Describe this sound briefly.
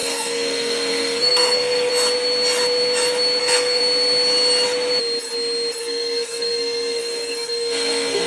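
Metabo BAS 261 Precision bandsaw's induction motor running with a steady hum that almost sounds like a cat.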